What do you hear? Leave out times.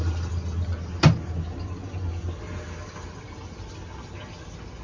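Water running steadily for most of the stretch, over a low rumble, with a few sharp clicks.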